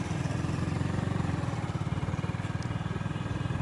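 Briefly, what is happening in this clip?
Motorcycle engine running under way, a steady rapid low pulsing.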